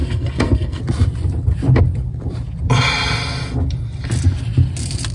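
A hand in a work glove turns the red handwheel of a gate valve on the cold-water line under a sink, shutting the water off. There are handling knocks and rubbing against the pipes, and a brief raspy squeak about three seconds in.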